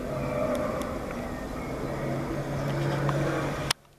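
A steady low motor hum over background noise, ending in a sharp click and a sudden drop near the end.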